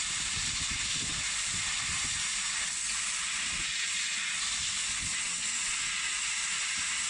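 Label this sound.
laser cutter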